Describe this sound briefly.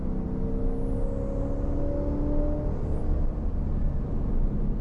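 Blueprint 350 small-block Chevy V8 crate engine breathing through long-tube headers and a 2.5-inch X-pipe exhaust, pulling the car under acceleration at part throttle.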